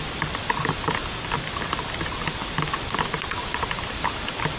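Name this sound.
tennis racket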